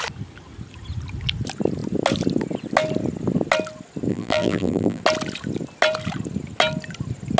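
A machete-like chopper hammering a wooden stake into a riverbed: eight sharp blows about three-quarters of a second apart, starting about one and a half seconds in, each with a brief ringing note, over water sloshing around the legs.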